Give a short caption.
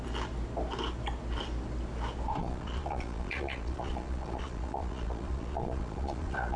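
Close-up chewing and biting of a crispy fried crab rangoon: irregular small crunches and crackles of the fried wonton wrapper with wet mouth sounds.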